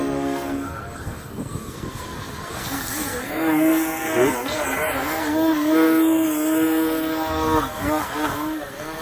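Electric motor and propeller of a QQ Extra 300 radio-control aerobatic plane whining in flight. The pitch wavers, dips and rises with throttle changes during manoeuvres and holds steady for a moment in the middle.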